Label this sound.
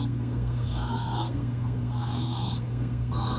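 breathing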